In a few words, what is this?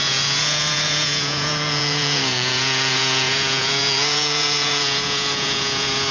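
rotary tiller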